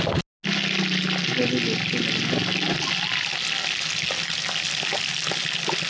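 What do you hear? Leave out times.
Fish frying in hot oil in a pan.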